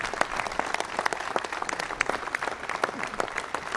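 Crowd applauding: many hands clapping at once in a dense, steady patter.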